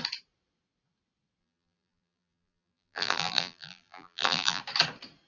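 Typing on a computer keyboard: a short flurry of keystrokes at the very start, then silence, then a fast run of keystrokes from about two and a half seconds in.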